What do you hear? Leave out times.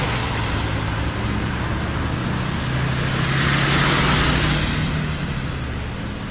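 Street traffic on a wet road: a steady rush of noise.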